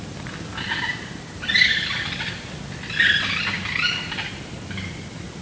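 A series of short, high-pitched calls from unidentified animals. They come in bursts of about half a second each, loudest about two and three seconds in.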